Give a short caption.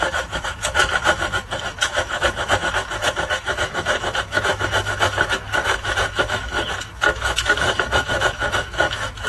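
Block of cheese being grated on a Fackelmann stainless-steel box grater: a continuous run of rapid rasping strokes.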